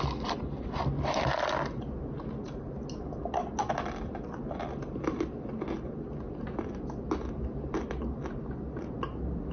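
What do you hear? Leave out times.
Raw starch being bitten and chewed, with squeaky crunches.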